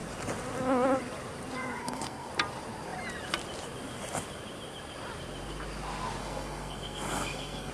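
An insect buzzing briefly close to the microphone, its wavering tone about half a second in, over a quiet outdoor background. A few light clicks follow as an arrow is handled and nocked on a recurve bow.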